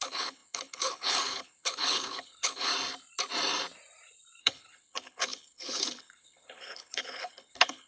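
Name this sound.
chainsaw file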